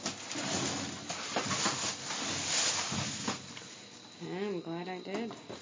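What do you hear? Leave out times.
Rummaging through dumpster rubbish.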